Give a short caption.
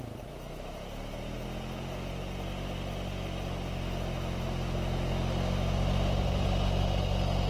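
Engine of a plow vehicle running steadily under load while it pushes snow with its front blade.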